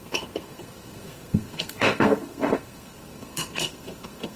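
Small metal wrench clinking on a screw as it is turned and reset to tighten the screw that draws the rifle's barrel down into the stock's handguard: a series of irregular metallic clicks, the loudest about two seconds in.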